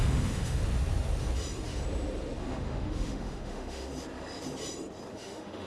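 A loud, deep rumbling rush that bursts in suddenly and slowly fades, with high metallic screeching flickering in and out above it.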